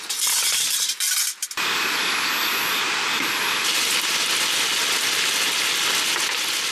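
Metal camp cookware clinking as a pot is set on a small stove, with a sizzling hiss in short bursts; about one and a half seconds in it cuts to a steady, even hiss.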